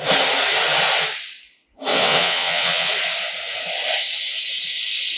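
Gas welding torch flame hissing: a loud burst of about a second, then a steady hiss from about two seconds in while the weld bead is run with a filler rod.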